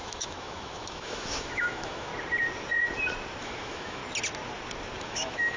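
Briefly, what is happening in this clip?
A New Zealand fantail calling faintly: scattered short, sharp high chips.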